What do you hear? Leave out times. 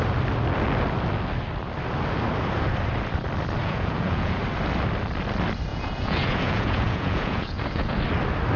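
Wind buffeting the microphone of an action camera held out on a selfie stick in paraglider flight: a loud, continuous low rushing rumble that eases briefly a few times.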